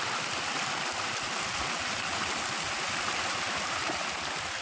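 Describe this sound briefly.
A dense school of fish churning and splashing at the water's surface, a steady, continuous splashing hiss.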